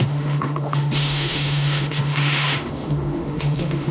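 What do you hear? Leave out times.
Stationery being handled: light plastic clicks and taps from pens and a clear plastic pen case, with a few short spells of paper rustling and sliding as a notebook is opened and a hand smooths its pages. A low steady hum runs underneath.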